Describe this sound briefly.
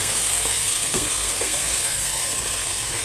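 Chicken pieces, onions and ginger-garlic paste sizzling steadily in hot oil in a non-stick kadhai, being fried (bhuna) while a spatula stirs them, with scattered light taps and scrapes of the spatula against the pan.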